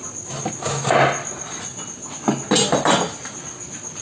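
A few knocks and clinks of kitchen utensils and dishes, one about a second in and a quick cluster near three seconds, over crickets chirping steadily.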